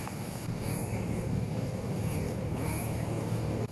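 Soft scraping of a shovel in gravelly soil, faint, over a low steady rumble that cuts off abruptly near the end.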